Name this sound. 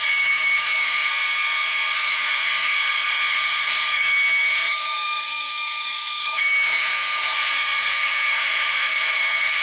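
milling machine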